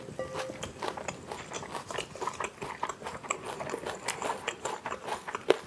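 Spoon scraping and clinking against a bowl while gathering up the last of the bibimbap, with close-miked chewing. It is a dense run of short scrapes and clicks, with a brief ring from the bowl right at the start.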